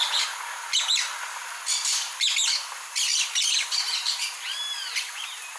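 Blaze-winged parakeets giving short, harsh squawking calls, one or two bursts about every second. A few clear, arching whistled notes come near the end.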